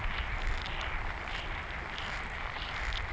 Valparaíso, Chile - Pond with clams
Valparaíso, Valparaíso Region, Chile, 29 November 2013, 11:00